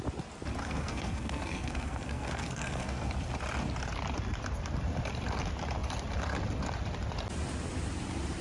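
Footsteps and suitcase wheels clacking over stone paving, a stream of irregular short clicks, with a steady low rumble of wind on the microphone from about half a second in.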